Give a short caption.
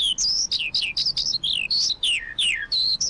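Branjangan (Horsfield's bush lark) singing a continuous, fast run of high chirps and downward-slurred notes.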